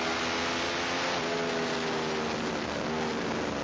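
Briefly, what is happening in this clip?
Sport motorcycle engine at track speed, revving up through the gears with sudden pitch drops at each upshift, and falling in pitch under engine braking into corners, with wind noise over the microphone.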